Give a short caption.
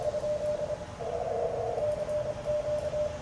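Morse code sidetone from an Elecraft K3 transceiver: a single mid-pitched tone keyed on and off as CQ is sent on a Morse key.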